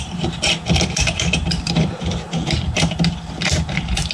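Light, irregular clicks and taps of small metal parts being handled and fitted by hand: a short screw, washer and DRO bracket going onto a lathe tailstock, with a faint low hum underneath.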